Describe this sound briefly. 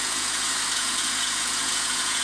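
Vibratory bowl feeder running steadily: a constant mechanical buzz with the metallic jingling and rattling of many small flat stamped metal parts shaking along the bowl and up its spiral track.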